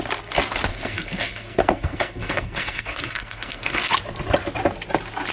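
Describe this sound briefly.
A sealed trading-card hobby box being torn open and its foil-wrapped packs handled: irregular crinkling, rustling and tearing.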